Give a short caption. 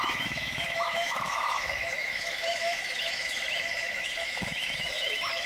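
Frogs calling in a nature ambience.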